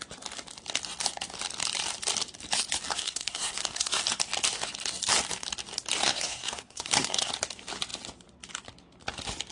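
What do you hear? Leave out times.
Plastic cello-wrapped trading card packs crinkling and tearing as they are handled and opened by hand.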